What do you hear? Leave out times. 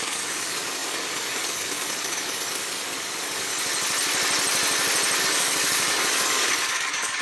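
Tecumseh 8 hp single-cylinder engine running a cordwood buzz saw.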